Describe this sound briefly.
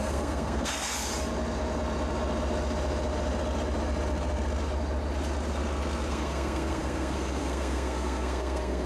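Diesel-electric locomotives running in a rail yard.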